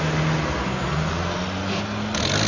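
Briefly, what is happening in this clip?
Modified off-road 4x4 engines revving hard, the pitch climbing and falling again and again under heavy throttle.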